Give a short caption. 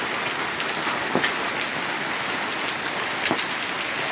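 Heavy downpour falling on a flooded street and pavement: a steady hiss with frequent sharp ticks of drops striking nearby surfaces.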